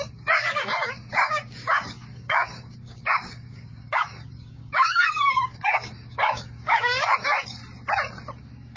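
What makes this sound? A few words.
dog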